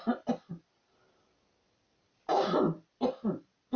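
A person coughing: a quick run of three or four coughs at the start, then a louder run of coughs about two and a half seconds in, and one more at the very end.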